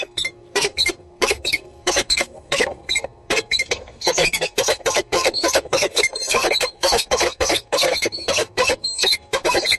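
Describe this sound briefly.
Peregrine falcons calling at their nest box.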